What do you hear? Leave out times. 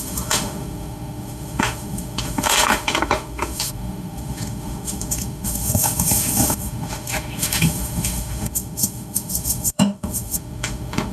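Wooden chopsticks clinking and scraping against a glass mixing bowl while dry flour is stirred for sujebi dough.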